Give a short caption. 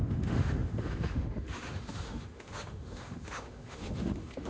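Wind buffeting the phone's microphone in a loud, uneven rumble, with the crunch of snowshoe steps in deep snow.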